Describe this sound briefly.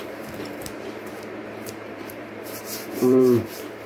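Hands rubbing together, brushing breading crumbs off the fingers while eating.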